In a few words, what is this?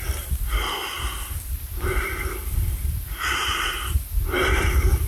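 breathing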